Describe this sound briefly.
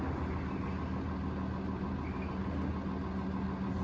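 Labrie split-body garbage truck's engine idling steadily while parked.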